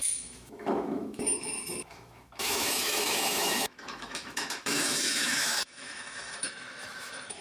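Workshop tool sounds: knocks and handling noises, with two loud, steady stretches of noise about a second long, the first about two seconds in, each starting and stopping abruptly.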